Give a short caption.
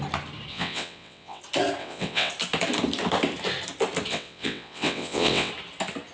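Pet canaries moving about and feeding on a hard floor: light wing flutters, pecking and hopping taps, with a few short high chirps.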